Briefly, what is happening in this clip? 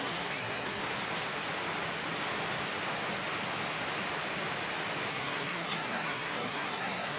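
Heavy rain falling steadily on a wet concrete yard and leafy plants: a dense, even hiss of rain.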